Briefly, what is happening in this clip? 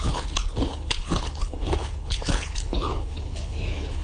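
Ice dusted with matcha powder being bitten and crunched, heard close up: a run of irregular sharp crunches, over a steady low hum.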